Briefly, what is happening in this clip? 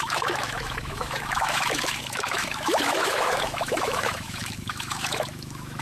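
Muddy shallow water sloshing and splashing irregularly as hands grope through it for fish.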